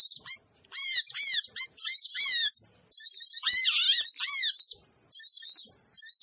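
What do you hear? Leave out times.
Sogok ontong sunbird lure call: fast, busy, high-pitched chirping and twittering in rapid clusters, broken by short pauses. It is a 'ribut' (noisy) call recording played to draw the birds in for trapping.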